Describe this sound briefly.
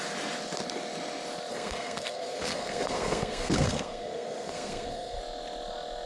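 Hands handling a freshly caught trout and fishing line: a few light knocks and rustles.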